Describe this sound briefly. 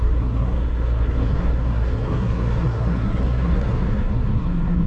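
Mercedes-Benz Atego 1024 truck's four-cylinder diesel engine running as the truck drives, heard from inside the cab, its note rising and falling with speed.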